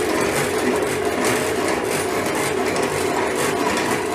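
Dadant six-frame radial honey extractor being hand-cranked, its top gearbox and spinning reel giving a steady mechanical whir as the heavy, honey-filled frames turn and sling honey against the drum wall.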